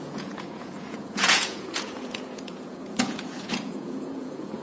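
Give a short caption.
Handling noise.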